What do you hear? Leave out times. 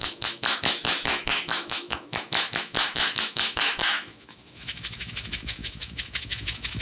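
Hands striking the scalp in rapid head-massage tapping: a fast, even stream of sharp snapping clicks.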